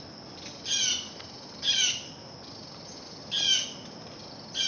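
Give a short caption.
Blue jay calling.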